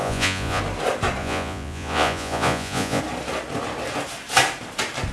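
An inflated rubber balloon being handled and knotted by hand: irregular rubbing and handling noises of the latex under the fingers, the loudest a little under four and a half seconds in.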